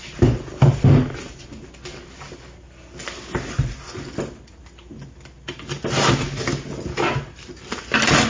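Cardboard shipping box knocked down twice on a wooden tabletop and handled, then its taped lid pulled open with rustling and tearing of tape and cardboard, loudest near the end.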